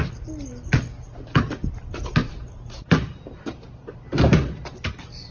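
Basketball bounced on a concrete patio, five bounces about three-quarters of a second apart, then a longer thud about four seconds in.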